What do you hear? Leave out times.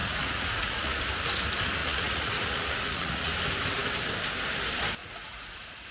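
Märklin H0 model train running on the layout's track.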